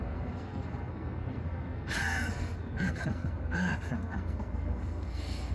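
A man's breathy chuckling: a sharp breath about two seconds in, then a few short laughing puffs of breath over the next second or so, over a steady low hum.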